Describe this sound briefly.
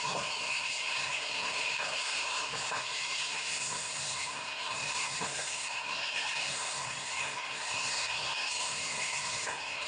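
Sawmill band saw running and cutting through timber: a steady mechanical whir and hiss, with a few scattered knocks.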